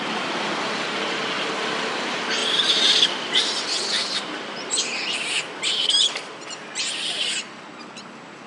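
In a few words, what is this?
animal calls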